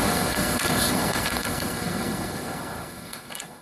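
A handful of faint, sharp clicks as a small metal fill valve is threaded by hand into the plastic base of a Bic lighter, its threads biting into the plastic; the clearest click comes about a second in, and the sound cuts off near the end.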